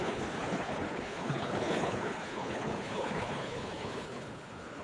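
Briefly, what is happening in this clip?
Small Gulf of Mexico surf breaking and washing up a sandy beach.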